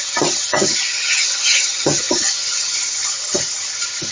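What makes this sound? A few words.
stir-frying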